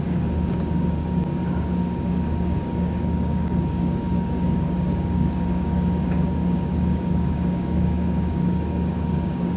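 Steady mechanical hum with a thin, high, steady whine over it, unchanging throughout.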